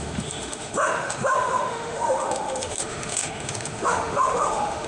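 A dog whining in short high yelps, one cluster about half a second in and another about three and a half seconds in, with a few sharp clicks between them.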